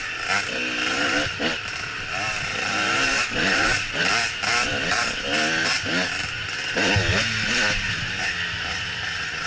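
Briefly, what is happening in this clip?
Dirt bike engine riding a bumpy trail, its pitch rising and falling with the throttle, under steady wind rush on the helmet camera.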